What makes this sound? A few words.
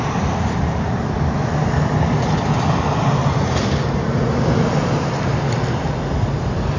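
road traffic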